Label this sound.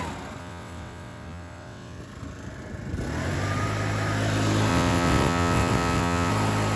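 leaf blower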